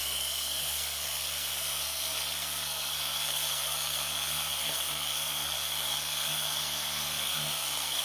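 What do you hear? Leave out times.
Dual-action (DA) sander with 80-grit paper sanding fiberglass filler on welded car rocker-panel seams.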